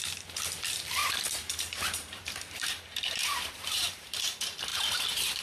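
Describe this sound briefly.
Irregular clicking and rattling of fishing rods and tackle being handled, over a steady low hum.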